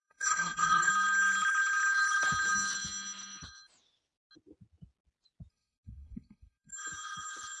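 A telephone ringing with a bright, many-toned ring. It lasts about three seconds, pauses with a few faint clicks, and starts ringing again near the end.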